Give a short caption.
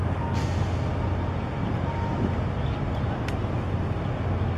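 Steady low engine drone of a large container ship and its pilot boat under way, over a constant rush of noise, with a faint higher hum that comes and goes.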